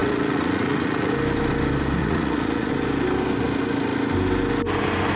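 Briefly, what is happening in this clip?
Yamaha Serow 250's single-cylinder engine running under way.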